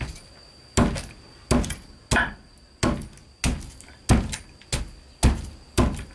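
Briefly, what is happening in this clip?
A large knife chopping through a red-fleshed root onto a wooden chopping board.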